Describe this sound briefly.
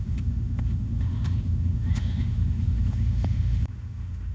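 Wind buffeting the microphone on an open shore.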